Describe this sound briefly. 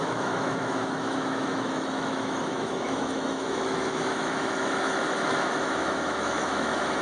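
Steady drone of large 100-ton Trane air-cooled condensing units running, with a few faint steady hum tones under the fan noise.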